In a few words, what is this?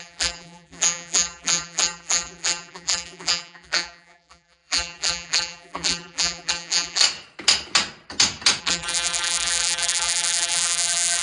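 hammer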